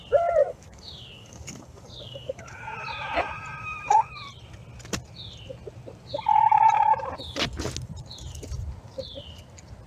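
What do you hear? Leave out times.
Free-ranging chickens calling: a rooster's predator alert.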